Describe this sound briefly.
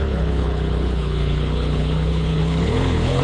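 Polaris RZR side-by-side's engine revving hard under load as it climbs a steep rock ledge. The revs hold steady.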